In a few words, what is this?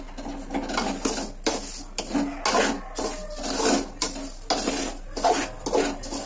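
spoon stirring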